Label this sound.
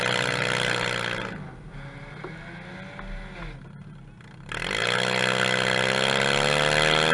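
car engine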